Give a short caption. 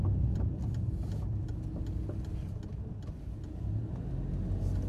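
A car driving on a wet road, heard from inside.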